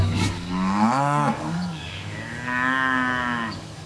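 Beef cows mooing: two calls, a short, louder one about a second in and a longer, fainter one in the second half.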